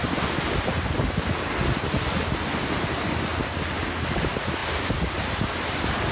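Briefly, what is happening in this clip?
Water rushing and churning in a boat's bow wave, with wind buffeting the microphone: a steady, unbroken noise.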